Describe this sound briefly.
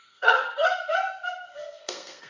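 Scalextric Mini Cooper slot cars' small electric motors whirring around the track.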